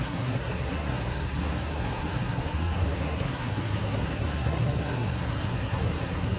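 Steady low rumble and hiss of outdoor background noise with no ball strikes.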